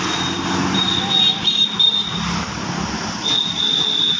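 Roadside vehicle engine and traffic noise with a low steady hum, overlaid twice by a thin, high, steady whistle-like tone; a couple of sharp knocks near the end.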